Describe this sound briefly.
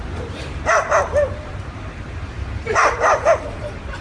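Cockatoo mimicking a dog's bark.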